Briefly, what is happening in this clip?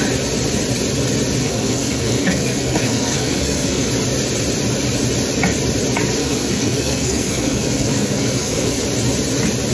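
A steady rushing hiss.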